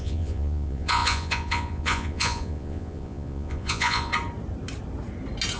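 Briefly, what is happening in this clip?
Light metallic clicks and clinks of sheet-metal cylinder air guides and their retaining springs being worked into place between the cylinders with a screwdriver.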